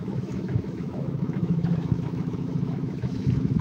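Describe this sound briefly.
A fishing boat's engine running steadily, a low even hum with a fast pulse.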